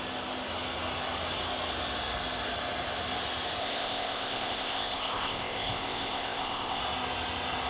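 Heat gun blowing steadily as it shrinks heat-shrink tubing over wire splices, a constant hiss with a faint steady hum underneath.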